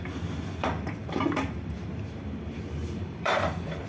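Aluminium Prestige pressure cooker lid being handled and lifted off: a few sharp metal clanks, the loudest about three and a half seconds in, with a brief ring after it.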